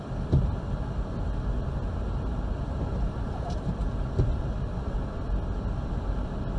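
Steady low rumble of a car's engine and tyres on a snow-covered road, heard from inside the cabin, with a few faint knocks.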